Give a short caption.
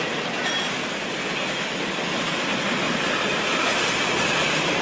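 Cars of a mixed freight train (boxcars, covered hoppers, tank cars and centerbeam flatcars) rolling steadily past on their steel wheels.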